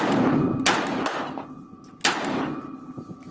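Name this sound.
gunshot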